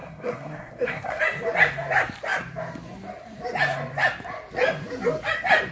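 A dog making short vocal sounds over and over, roughly one a second.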